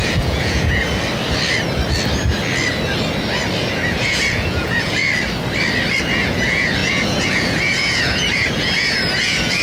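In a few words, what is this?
gull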